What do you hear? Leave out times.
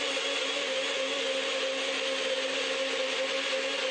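NutriBullet personal blender running steadily, blending pancake batter.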